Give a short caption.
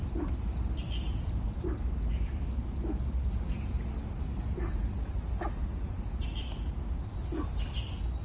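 Birds calling.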